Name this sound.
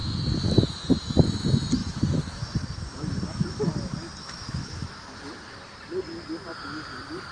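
drone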